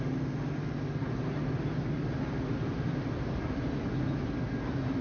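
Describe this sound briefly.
Feket UV dryer and its sheet-feed conveyor running: a steady mechanical hum with a constant low drone.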